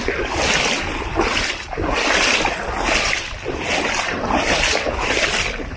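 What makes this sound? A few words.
footsteps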